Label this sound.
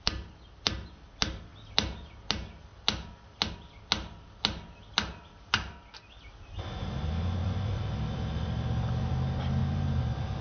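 hammer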